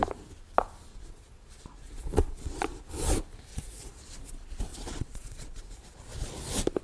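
Shoelaces being pulled and tied on a sneaker: a series of short rubbing and scraping rustles as the laces are tugged tight, with a few sharper ticks.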